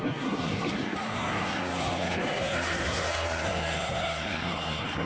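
Boeing 747-8F freighter taxiing, its four GEnx-2B turbofans running at low power with a steady rumble and a whine that drops in pitch over a couple of seconds as it passes.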